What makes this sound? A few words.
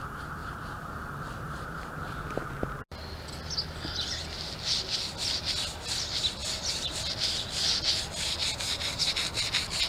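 brush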